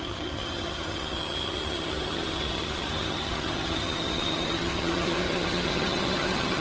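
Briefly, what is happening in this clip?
MEEC Tools electric lawn mower's universal series-wound AC motor and cutting blade spinning up as the supply voltage is raised toward its rated 230 V: a steady motor whine and blade hum rising slowly and evenly in pitch and growing louder.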